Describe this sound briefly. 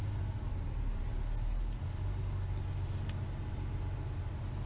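Western Star dump truck's diesel engine running, a low drone heard from inside the cab as the truck drives slowly, its pitch shifting up and down a little several times.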